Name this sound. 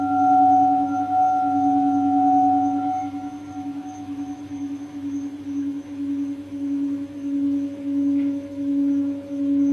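singing bowl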